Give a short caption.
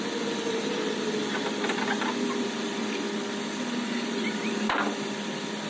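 Vehicle engine running steadily, its pitch drifting slowly up and down, with a few sharp knocks scattered through.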